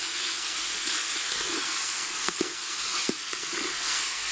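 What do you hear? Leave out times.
Chicken pieces in spice paste frying in a large aluminium pot, a metal spoon scraping and clinking against the pot as the meat is stirred.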